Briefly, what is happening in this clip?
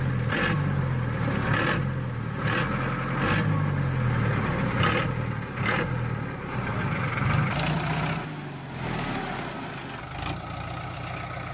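A motor running with a steady low drone.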